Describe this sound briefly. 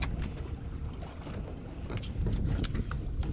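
Wind buffeting the microphone, with water lapping at a small boat's hull and scattered short knocks.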